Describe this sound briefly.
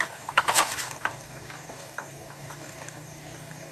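Slatted aluminium roll-up camp tabletop clattering and clicking as it is handled and laid onto its folding frame.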